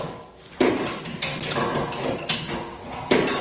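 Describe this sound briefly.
Irregular metallic clanks and knocks, about seven sharp strikes with short ringing tails, as a wrench works the pipe connection of a steam radiator to take it off.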